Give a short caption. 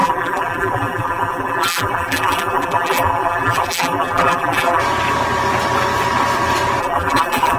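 A heat press is opened.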